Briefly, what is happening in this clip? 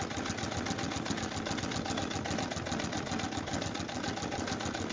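Singer 31K15 treadle sewing machine stitching leather at a brisk treadle-driven speed: a fast, even mechanical clatter of needle and feed strokes.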